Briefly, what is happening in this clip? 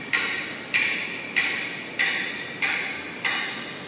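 Toilet paper production line machinery running.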